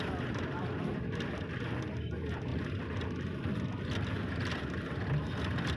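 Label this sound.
vehicle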